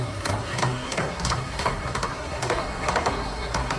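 Rebound clicker adjuster of a motocross rear shock being turned out with a screwdriver: a faint run of detent clicks, about four a second, unevenly spaced.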